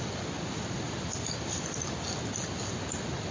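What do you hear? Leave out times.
Kitten licking its paw.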